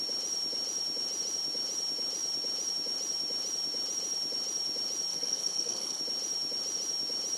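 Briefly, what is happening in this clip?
Steady white-noise hiss with a thin, high whistling tone held throughout.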